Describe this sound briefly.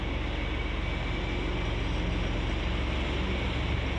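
SU46 diesel-electric locomotive running into a station with a passenger train, its diesel engine a steady low rumble that grows louder as it draws level and passes.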